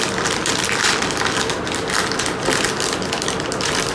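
Thin clear plastic bag crinkling as hands open it and handle the small figure piece inside, with one sharper crackle about a second in.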